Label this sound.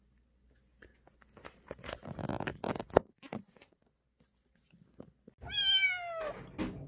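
kitten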